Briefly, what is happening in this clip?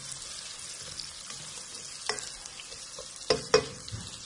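Chopped onion, garlic and ginger sizzling in hot oil in a non-stick pan while a spatula stirs and scrapes them, sautéing the aromatics.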